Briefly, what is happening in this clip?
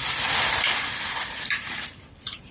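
Close-up eating sounds: soft chewing of spicy sundae skewers with many small wet mouth clicks.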